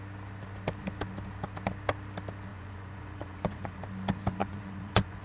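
Typing on a computer keyboard: two quick runs of key clicks, then one louder click about four and a half seconds in, over a steady low hum.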